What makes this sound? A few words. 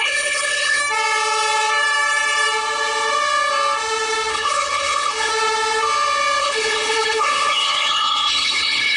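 siren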